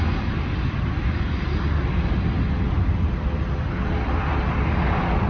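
Airbus A350 jet engines running as the airliner rolls along the runway: a steady deep rumble with a hiss over it, swelling slightly about four and a half seconds in.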